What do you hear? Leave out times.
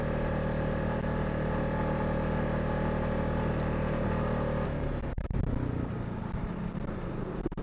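Honda Rubicon ATV's single-cylinder engine running steadily under way on a dirt trail.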